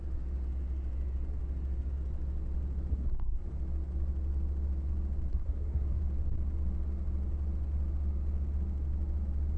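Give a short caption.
Truck engine running steadily at highway speed, heard from inside the cab as a loud, constant low rumble mixed with road noise.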